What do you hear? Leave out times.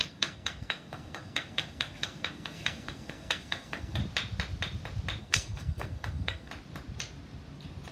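A small plastic tool tapping and chipping at a yellow toy 'gold' block meant to be broken open for the treasure inside.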